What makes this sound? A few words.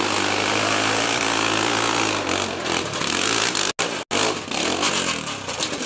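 motorcycle engine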